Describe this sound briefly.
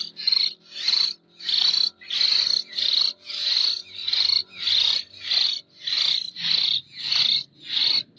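Hill myna nestlings begging while being hand-fed.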